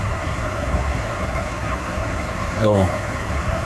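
A car engine idling, a steady low rumble.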